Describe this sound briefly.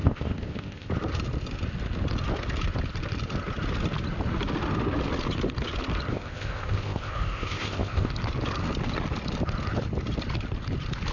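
Mountain bike rolling fast down a dirt singletrack: wind rushing over the camera microphone, with tyre noise and constant clattering of the bike over bumps and roots.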